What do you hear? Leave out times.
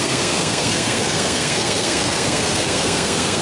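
Loud, steady rush of a muddy flash-flood torrent pouring down a street, the roar of a creek that has burst its banks.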